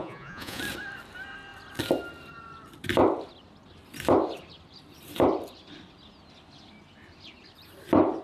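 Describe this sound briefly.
Kitchen knife chopping onion on a plastic cutting board.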